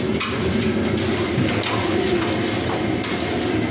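Steady roar of kitchen ventilation and equipment, with a few short knocks or slaps.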